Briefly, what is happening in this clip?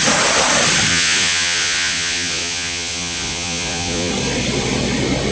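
Compressed air from a borewell drilling rig's compressor blasting out of the bore, with water and slurry.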